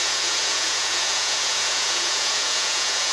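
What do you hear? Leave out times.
A power tool or workshop machine running steadily.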